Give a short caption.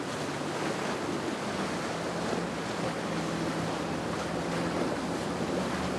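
Surf and wind noise from rough inlet waves, with the Mercury outboard of a Caravelle 17 EBO bowrider running underneath.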